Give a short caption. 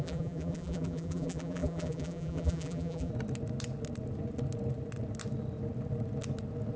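Wood fire burning hard in the firebox of an Anevay Frontier Plus steel camping stove, stoked up hot: a steady low rumble of the draft with frequent sharp crackles and pops from the burning logs.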